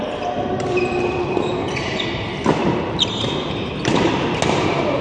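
Badminton rally: rackets striking the shuttlecock about five times in quick succession, starting a few seconds in, with short squeaks of court shoes on the floor.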